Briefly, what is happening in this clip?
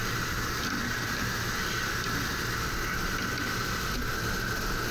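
Light metal clicks and taps of hand tools working the gas pipe fittings on a rooftop unit's gas valve.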